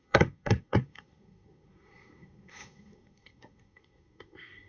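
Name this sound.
pistol replica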